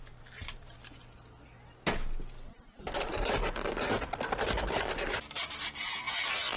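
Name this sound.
knife cutting cardboard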